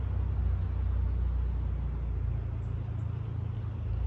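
Low, steady engine and exhaust rumble of a car out of sight. It eases a little past the middle and swells again near the end.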